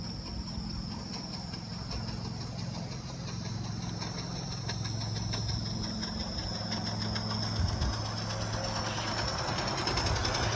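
Live steam model locomotive running on its track, getting gradually louder toward the end, with faint rhythmic ticking over a steady high-pitched tone.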